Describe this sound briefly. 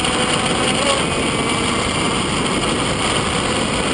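Onboard sound of a Kreidler Van Veen 50 cc two-stroke racing motorcycle at speed, its engine pitch climbing through the gears and dropping back at each shift, under heavy wind noise on the microphone.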